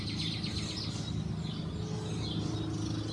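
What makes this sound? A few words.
bird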